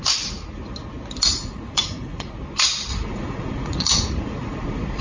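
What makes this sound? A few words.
folding knife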